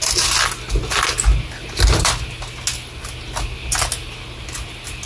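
Outer leaves being torn off a head of green cabbage by hand: a string of faint, crisp snaps and crackles at uneven intervals, with a soft thump about two seconds in.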